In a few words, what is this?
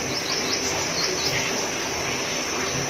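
insects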